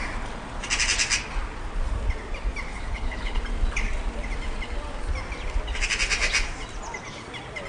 Groenewegje, Den Haag, Netherlands - Magpies building a nest.
Recording made form my window during the lockdown.
Two magpies are busy building a nest on tree just in front of my house.
During the pandemic seems that birds sing even louder.
The suspension of human activities cause sonic peculiarities in urban soundscape; the relationship between bio-phony and anthropo-phony seems more balanced.
Zuid-Holland, Nederland, 23 January 2021